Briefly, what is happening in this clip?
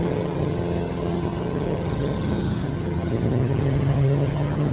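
Honda Vario 150 scooter's single-cylinder engine.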